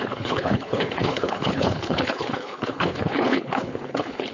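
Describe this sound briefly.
Mountain bike with a suspension fork clattering down a rocky dirt trail: a dense run of irregular knocks and rattles from the bike as it bounces over stones, with tyre noise on dirt underneath.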